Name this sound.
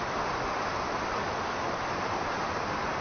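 ambient noise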